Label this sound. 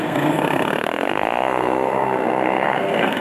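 lawnmower engine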